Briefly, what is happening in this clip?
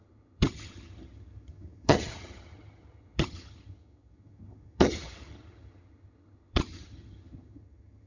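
Fireworks going off.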